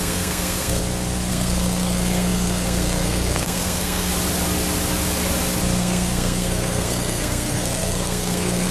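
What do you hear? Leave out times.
Steady hiss with a low electrical mains hum: the background noise of an old videotape recording, with no distinct sound event.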